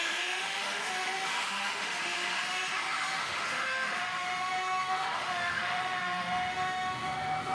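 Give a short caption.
Tuned Honda Wave drag bikes, their small single-cylinder engines revving hard down the strip. The pitch climbs and drops at each gear change, over and over.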